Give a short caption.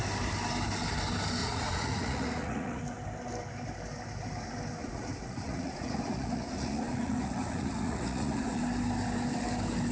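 Claas Jaguar 870 self-propelled forage harvester chopping maize, with the John Deere tractor and silage trailer running alongside.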